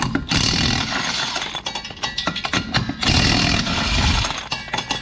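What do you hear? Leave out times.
A DeWalt XR cordless impact wrench on a long extension hammering at a Dirt Late Model's wheel lug nuts. It goes in about four bursts of rapid rattling, with short clicks between them.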